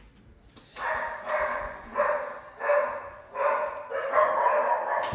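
Shelter dog barking repeatedly, a run of about six barks a little under a second apart, starting about half a second in. Near the end there is a single thump.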